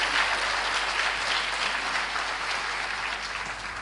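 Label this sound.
applause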